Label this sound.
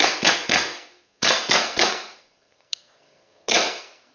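staple gun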